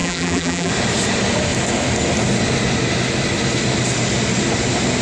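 Steady rumbling hum of San Francisco cable car line and street noise, with a few faint clicks.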